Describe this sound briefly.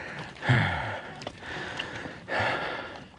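A man's heavy breathing while climbing a steep hill: three loud voiced sighs, each falling in pitch, with hissing breaths between. The sound of someone out of breath from the exertion.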